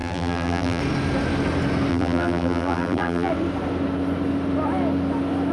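A propeller airliner's engines running on the ground with a steady hum, with voices of people rising over it from about halfway in.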